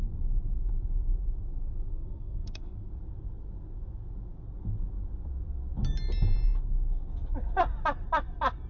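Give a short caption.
Low engine and road rumble inside a car.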